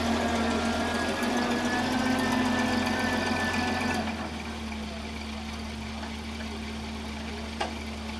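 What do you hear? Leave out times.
1943 Dodge WC52 Weapons Carrier's freshly rebuilt flathead straight-six running steadily at low speed as the bare chassis drives slowly.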